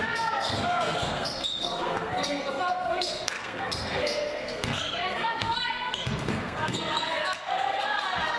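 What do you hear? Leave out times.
A basketball being dribbled and bouncing on a hardwood gym floor during play, under steady voices and shouts from players and spectators, echoing in the gym.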